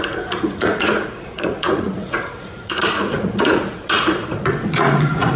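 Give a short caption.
Open-end spanner clinking on the hex nuts of long steel M8 bolts as they are turned down to compress a spring-loaded flange. Irregular metallic clicks and taps as the spanner is set on and repositioned.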